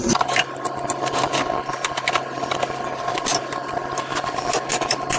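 Channel-lock pliers gripping and working a coolant hose clamp at the thermostat housing. Scattered sharp metallic clicks and scrapes, the loudest about three seconds in and a quick cluster near the end.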